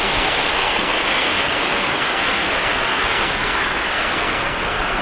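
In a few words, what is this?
water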